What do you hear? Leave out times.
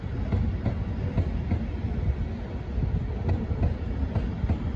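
Long passenger train rolling slowly past, its wheels clicking over rail joints in small repeated clusters above a steady low rumble.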